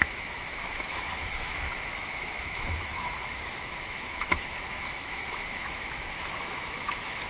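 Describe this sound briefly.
High, fast floodwater of a river running steadily through rapids around a whitewater kayak, with a few short sharp clicks scattered through.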